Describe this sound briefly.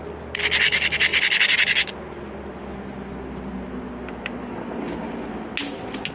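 Flint being knapped.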